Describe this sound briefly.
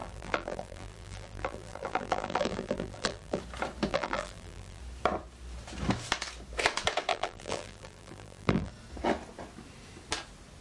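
Plastic case and screws of a Lenoxx Sound BP-103 boombox being handled and worked on during disassembly: many irregular clicks, taps and rattles of hard plastic and small metal parts.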